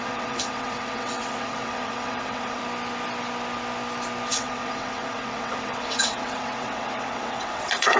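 A steady electrical hum made of several steady tones, with a few faint clicks. Near the end comes a short clatter of clicks, the loudest sound.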